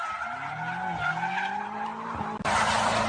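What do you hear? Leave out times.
Car tyres squealing in a burnout, a wavering high tone, while the engine revs up and down several times.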